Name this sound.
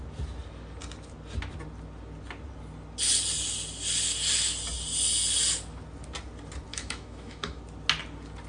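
soda bottle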